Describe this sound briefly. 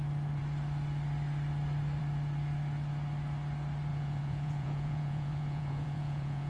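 Motor vehicle engine running steadily, a constant low hum that does not rise or fall.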